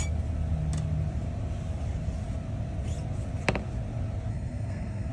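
A few light clicks and taps from fingertips pressing and adjusting a protective skin film on the back of a phone, the sharpest about three and a half seconds in, over a steady low background hum.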